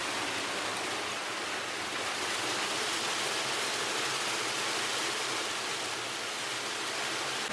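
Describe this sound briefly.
Heavy rain falling: a steady, even hiss that fills the sound.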